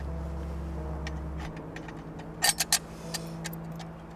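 Steel aperture plates on a homemade bell target being handled and swapped: scattered small metallic clicks, with three sharp clacks in quick succession a little past halfway, over a steady low drone.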